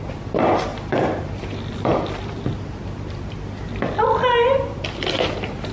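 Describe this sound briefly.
Chunky platform high heels striking a ceramic tile floor.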